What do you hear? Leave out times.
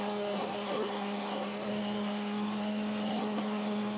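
Steady low electrical hum with a faint hiss underneath, unchanging throughout.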